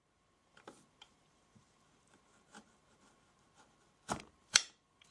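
Kitchen knife slicing through a cucumber, the blade knocking down onto the board beneath: scattered soft clicks, then two sharper knocks about half a second apart roughly four seconds in.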